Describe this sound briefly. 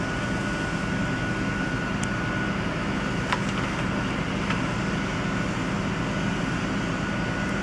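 Rear-loader garbage truck running its packer cycle, sweeping and compacting yard waste out of the hopper. The engine hum is continuous, with a steady high whine and a few brief clicks and knocks.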